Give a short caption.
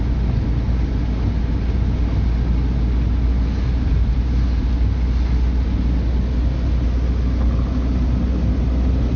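Steady low rumble of a car driving on a wet road, heard from inside the cabin: engine and tyres on wet pavement, even and unbroken throughout.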